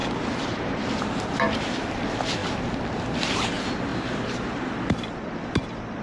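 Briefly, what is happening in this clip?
Rustling and handling noise from digging in grassy turf with a long-handled metal digger.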